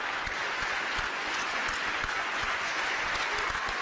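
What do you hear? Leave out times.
Large audience applauding steadily, a dense clatter of many hands clapping, greeting a speaker who has just been introduced.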